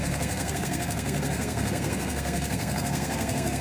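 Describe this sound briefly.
A steady mechanical drone like an idling engine, with a fast, even pulse.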